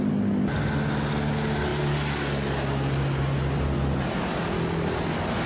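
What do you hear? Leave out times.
Road traffic: cars and vans passing with engines running and tyre noise.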